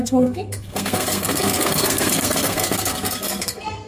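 Sewing machine stitching through fabric, a fast even run of ticks that starts about a second in and stops just before the end.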